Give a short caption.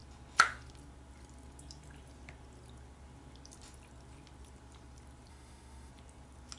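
Spoon scraping cooked rice out of a stainless-steel rice bowl and stirring it into stew in a stone pot.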